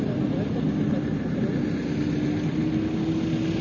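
A vehicle engine idling steadily under an even hiss, with a faint hum that rises slightly in pitch.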